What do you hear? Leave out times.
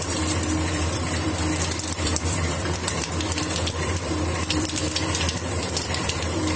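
Panch phoron seeds sizzling in hot oil in a kadhai, a steady hiss with many small crackles and pops. A low steady hum runs underneath.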